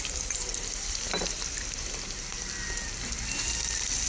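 Onions and freshly added ginger paste sizzling steadily as they fry in hot oil in a nonstick pan, with a few light taps of a spoon, the sharpest about one and a half seconds in.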